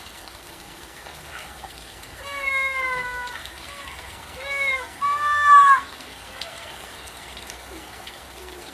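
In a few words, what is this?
lemur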